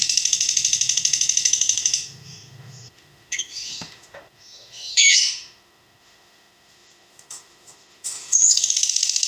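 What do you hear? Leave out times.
Lovebird ngekek.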